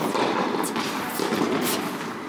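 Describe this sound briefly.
Tennis balls being struck by rackets and bouncing on the court: sharp, separate pops at uneven intervals.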